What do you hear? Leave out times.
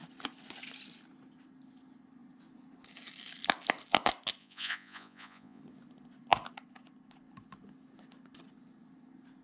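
Paper and plastic packaging being cut open and unwrapped by hand.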